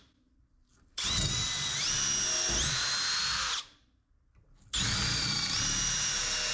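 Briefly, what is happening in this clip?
Milwaukee M18 cordless drill running in several bursts with short pauses, its whine stepping up in pitch within each burst, as the bit bores through and is walked around an old rubber suspension bushing to free it from its steel shell.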